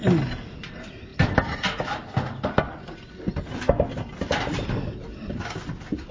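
Concrete roof tiles clacking and scraping against each other as they are lifted and set back in place: a run of irregular hard knocks starting about one and a half seconds in.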